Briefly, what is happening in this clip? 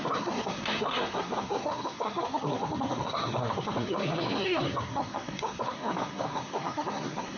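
A flock of chickens clucking rapidly, with a few longer, drawn-out sweeping calls among them.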